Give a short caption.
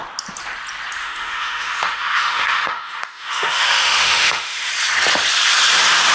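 Outdoor background noise.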